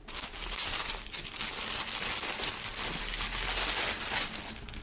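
Thin clear plastic wrapping film crinkling and crackling as a folded T-shirt is pulled out of it by hand.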